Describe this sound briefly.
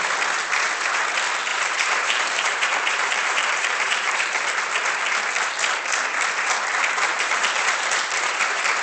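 Audience applauding.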